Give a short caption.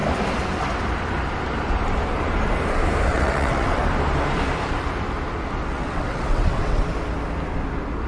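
Street traffic with double-decker buses passing close by.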